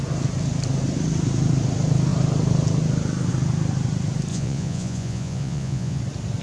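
A motor's low, steady hum that swells about one and a half seconds in and eases off again toward the end.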